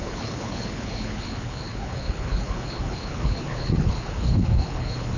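Crickets chirping in an even rhythm, about three chirps a second, over a low background rumble. Two louder low rumbles come through about three and a half and four seconds in.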